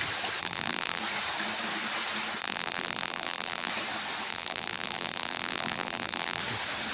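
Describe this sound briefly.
Heavy rain pouring down in a steady, even hiss, with water running off a roof's eaves.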